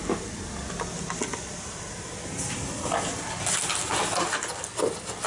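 Handling noise from a cardboard box and cellophane wrapping: a dull bump at the start, then a busy run of crinkling crackles and clicks in the second half.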